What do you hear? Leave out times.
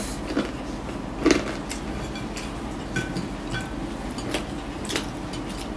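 Eating sounds: scattered short wet clicks and smacks of chewing and of fingers picking at rice and fried chicken.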